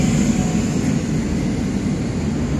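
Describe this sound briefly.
Electric commuter train arriving at a platform: a motor whine glides down in pitch as it slows, while the running noise swells to a peak and falls away.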